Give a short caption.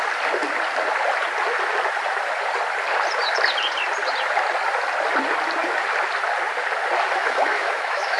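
Shallow brook flowing steadily, an even rush and gurgle of water.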